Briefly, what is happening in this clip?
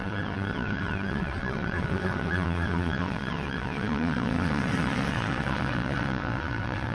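Police car sirens sounding in a fast, repeating rise-and-fall yelp over steady highway traffic noise as the pursuit approaches.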